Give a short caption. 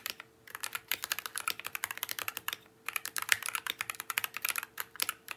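Typing on a GMMK Pro mechanical keyboard fitted with lubed Gateron Black Ink V2 linear switches, an aluminium plate and case, plate and PE foam.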